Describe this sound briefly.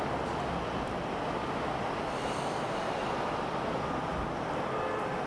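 Steady rumbling noise of a jet airliner and de-icing trucks on the apron, running without a break.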